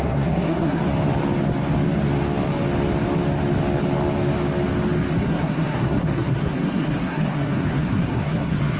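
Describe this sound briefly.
Turboprop engines of KT-1B Wong Bee trainer aircraft running on the ground, a steady propeller drone with several held tones.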